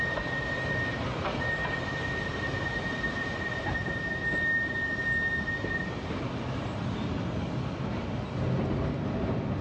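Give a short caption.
Manx Electric Railway electric tramcar running along the track: a steady rumble of wheels on rail.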